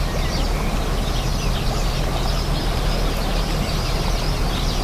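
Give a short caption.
Steady outdoor background hiss with many small birds chirping throughout.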